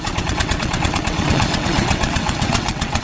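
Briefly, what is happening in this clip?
Small self-propelled walk-behind corn harvester's engine running steadily under load as the machine cuts through corn stalks, with a rapid, even chugging beat.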